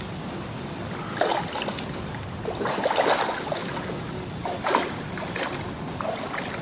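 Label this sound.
fish splashing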